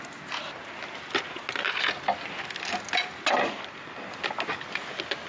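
Scattered metal clinks and light knocks of a long-handled mountain-pie iron being handled and its two halves brought together on a wooden bench, the loudest knock about three seconds in.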